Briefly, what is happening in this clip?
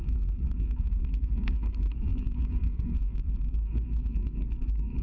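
Mountain bike being ridden along a dirt forest track: wind buffeting the microphone and tyres rolling on the packed earth and gravel make a steady, loud low rumble.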